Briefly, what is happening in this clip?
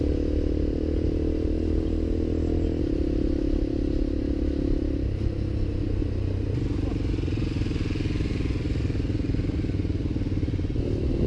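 Motorcycle engine running under way, heard from the moving bike.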